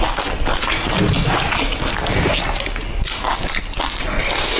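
Close-miked chewing of a mouthful of raw red onion: an irregular run of crisp crunches.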